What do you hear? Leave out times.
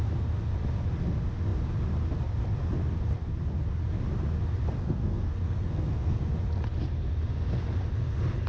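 Outboard-powered jon boats running at steady planing speed: a constant low engine drone mixed with rushing water and heavy wind on the microphone.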